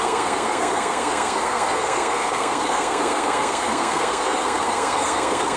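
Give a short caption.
Shallow river running over rocks, a steady rush of water.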